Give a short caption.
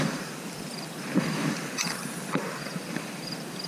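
Baitcasting rod and reel being handled and cast: a few sharp clicks.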